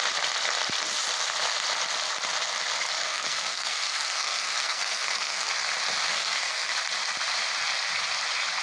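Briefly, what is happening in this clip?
Small-diced potatoes frying in hot mustard oil in a kadai: a steady sizzle.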